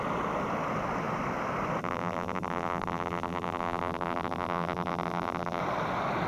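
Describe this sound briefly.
Steady rushing outdoor noise, even throughout with no distinct events.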